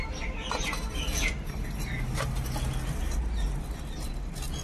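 A steel spoon scooping cream off set curd and clinking against a steel plate: a few soft clicks and scrapes. Birds chirp faintly in the background.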